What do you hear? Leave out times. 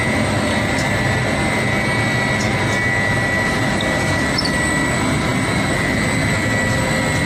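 A plastic pelletizing line (conveyor, extruders and strand pelletizer) running under power.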